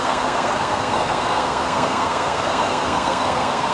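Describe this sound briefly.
Steady hiss on the audio channel of the FPV plane's analog video downlink.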